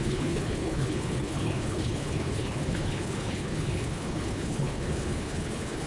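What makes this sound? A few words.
background noise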